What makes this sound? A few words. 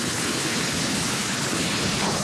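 rain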